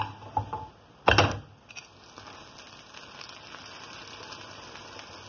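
A grilled cheese sandwich flipped over in a nonstick frying pan, landing with one sharp knock about one and a half seconds in. The freshly buttered side then sizzles steadily against the hot pan.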